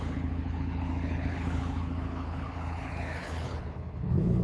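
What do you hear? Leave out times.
2016 Ford F-150 V6 exhaust through a Flowmaster Outlaw muffler and straight pipe to a 5-inch tip, heard at the tailpipe. It idles steadily.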